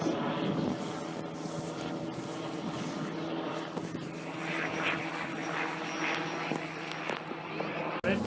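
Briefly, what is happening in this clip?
A Bell 206 JetRanger helicopter flying overhead at a distance, a steady drone of its rotors and turbine engine.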